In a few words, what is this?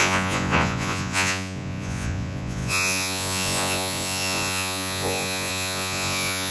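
angle grinder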